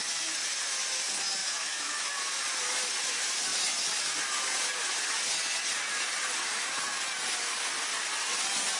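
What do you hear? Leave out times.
A small right-angle grinder grinding steel sheet metal, grinding welds down flat. It runs steadily with a hiss and a whine that wavers in pitch as the disc is pressed into the metal.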